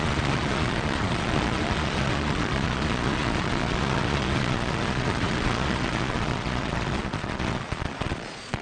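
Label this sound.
firecrackers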